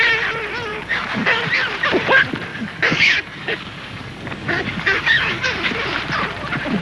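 A troop of baboons giving many overlapping, wavering cries during a chase and fight over rank.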